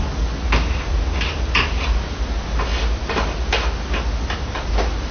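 Light, irregular ticks as the tip of a telescopic magnet pickup tool taps on copper injector washers lying on cardboard, testing them for magnetism; none of them sticks, since they are copper.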